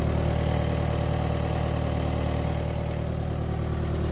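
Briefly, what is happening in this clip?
Diesel engine of a towable Rotair D185T41 air compressor running steadily at idle.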